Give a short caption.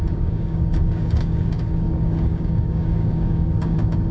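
Steady cabin hum of an Airbus A340-300 taxiing, its four CFM56-5C engines at idle, heard from inside the cabin, with a few steady tones running through it.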